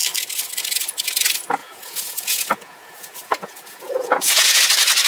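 Dry seasoning shaken from a spice shaker onto raw steak: a fast, dense rattle of granules over the last second and a half, the loudest part. Before it come a lighter rattle and a few sharp clicks.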